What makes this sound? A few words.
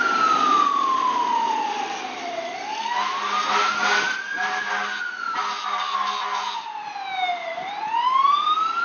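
siren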